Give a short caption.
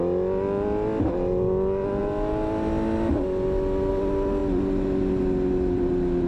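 BMW S1000RR's inline-four engine heard from the rider's seat.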